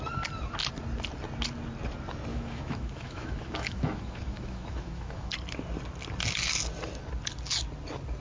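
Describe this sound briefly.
A person chewing crunchy food close to the microphone: mouthfuls of papaya salad and raw vegetables.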